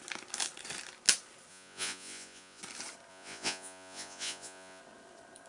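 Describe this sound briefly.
Thin clear plastic packaging bag crinkling and rustling as it is handled and pulled open.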